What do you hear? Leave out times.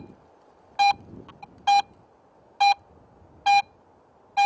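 Garrett AT Pro metal detector in Pro mode giving a loud, short beep each time the search coil sweeps over a shallow silver coin.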